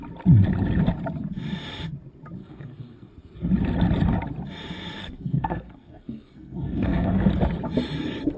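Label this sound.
underwater bubbles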